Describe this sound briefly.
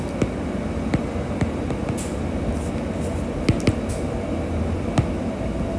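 Stylus tip tapping on a tablet's glass screen while words are handwritten: light, irregular clicks, a dozen or so, over a faint steady hum.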